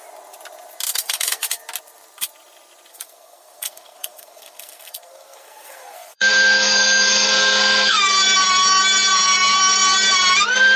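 Small bar clamps clicking and ticking as they are set on a glued edge. Then, about six seconds in, a benchtop thickness planer is heard running with a steady whine that drops in pitch as a board feeds through and loads the cutterhead, and rises again as the board comes out.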